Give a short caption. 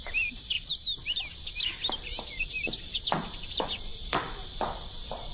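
Garden ambience of small birds chirping in quick, short calls over a steady insect drone, with a few dull knocks in between.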